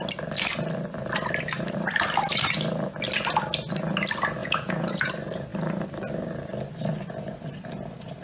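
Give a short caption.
A cat pawing at water in a bathroom sink basin.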